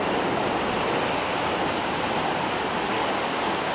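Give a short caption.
Ocean surf breaking on a sandy beach: a continuous rush of waves and foam that swells and eases slowly as the sets come in.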